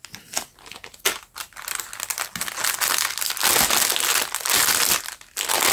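Clear plastic packaging bags being handled and crinkled, with faint rustles at first that grow into louder crinkling in the second half.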